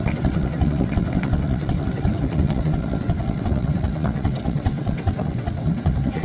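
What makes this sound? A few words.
steam roller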